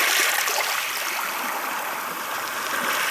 Cape Kujskij-sea pebbles, White Sea, Russia - Cape Kujskij-sea pebbles
Cape Kujskij-sea pebbles.
Мыс Куйский, шум моря, мелкая галька.